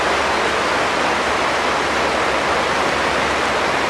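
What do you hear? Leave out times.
Steady rushing of a fast-flowing river, an even noise with no engine tone in it.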